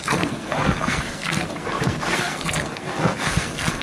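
Oars of an inflatable rowboat being pulled through the water: short, irregular splashes and knocks several times a second, with water lapping against the rubber hull.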